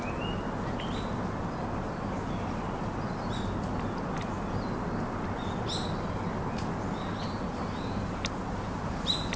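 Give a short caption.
Birds chirping in short, high, scattered calls over a steady rushing background noise.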